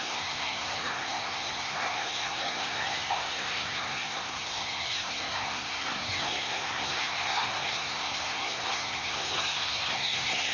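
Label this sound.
water tap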